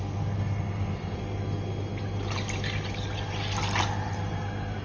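Water poured in a thin stream from a drinking glass into a metal wok of thin flour-and-coconut-milk batter, trickling and splashing into the liquid. It briefly grows louder twice, about two and a half and four seconds in.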